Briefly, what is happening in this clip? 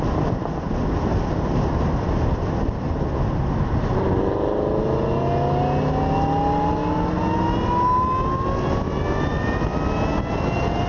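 Supercharged LSA V8 of a 2013 Camaro ZL1 running under way beneath a steady rush of noise.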